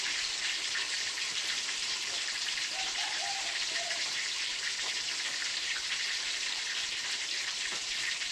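Steady sizzling hiss of tofu frying in hot oil in a wok, with faint crackles.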